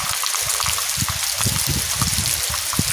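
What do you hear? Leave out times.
Wind buffeting the microphone in uneven gusts, over a steady hiss.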